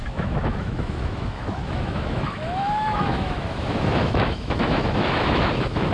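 Wind buffeting the microphone and water rushing and splashing along the side of a towed inflatable banana boat moving at speed. The rush of spray gets louder about four seconds in.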